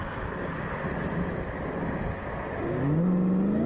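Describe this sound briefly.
Dodge Challenger Hellcat Redeye's supercharged V8 running at speed under wind and road noise.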